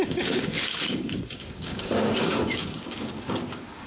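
Clattering and rattling of wiring looms and sheet-metal parts being pulled loose from a scrapped DC drive cabinet: a quick run of knocks at the start, a louder scraping crash about two seconds in, then scattered clicks.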